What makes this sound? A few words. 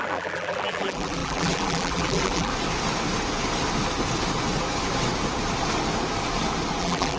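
agitator motor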